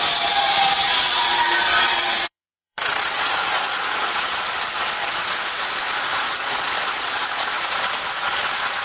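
A harsh grinding noise that cuts off abruptly about two and a half seconds in. After a short gap, a DeWalt rotary hammer drills into the concrete wall of a lift shaft with a steady loud noise and a thin high whine.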